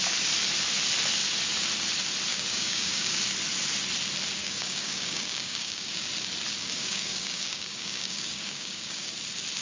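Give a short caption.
Thick marbled beef steak searing on a flat teppanyaki griddle.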